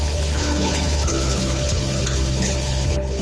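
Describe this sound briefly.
Tomato wedges and sliced onions frying in hot oil in a wok: a steady sizzle with scattered sharp pops.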